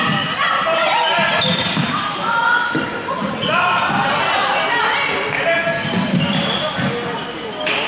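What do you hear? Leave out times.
Floorball players' voices calling out in a reverberant sports hall, over footsteps on the court and a few sharp clacks of sticks striking the plastic ball.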